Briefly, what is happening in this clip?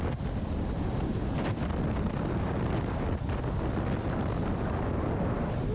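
Heavy wind buffeting the microphone of a skier's camera during a fast descent on a groomed piste, over the hiss and scrape of skis on packed snow.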